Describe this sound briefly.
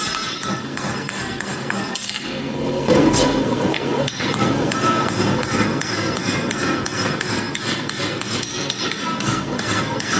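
Hand hammer forging hot iron on an anvil: a long, steady run of quick blows with the anvil ringing.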